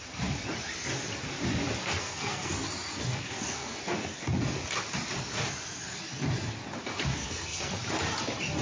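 Electric 1/10-scale short-course RC trucks racing: a mix of high motor whine, tyre noise and repeated sharp knocks and clacks as the trucks land and bump around the track.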